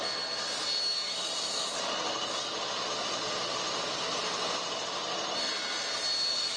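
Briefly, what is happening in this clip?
Table saw running steadily, its blade crosscutting thin wooden strips into small pads one after another. The sound shifts several times as pieces go through the blade.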